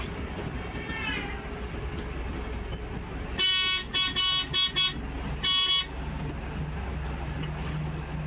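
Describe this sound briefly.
Volvo coach's diesel engine running with a steady low drone as the bus cruises along the highway, heard from inside the cabin.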